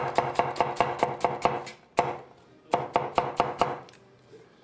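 Large kitchen knife rapidly dicing white onion on a wooden butcher-block cutting board: two fast runs of sharp strikes, about seven a second, with a short pause between them, dying away in the last second.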